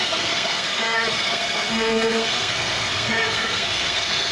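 CNC router spindle with a small carving bit cutting into solid wood, a steady high-pitched cutting noise. Short humming tones come and go about once a second as the cutter moves through the pattern.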